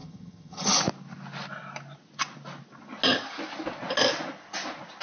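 Clinks and knocks of a cereal bowl and spoon being handled at a table, a few scattered sharp knocks with the two loudest about three and four seconds in.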